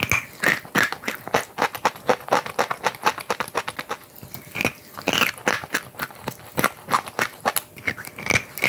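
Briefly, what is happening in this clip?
Close-miked crunching and chewing of chalk coated in clay paste and chocolate pieces: dense crackling crunches in runs, with short pauses between bites.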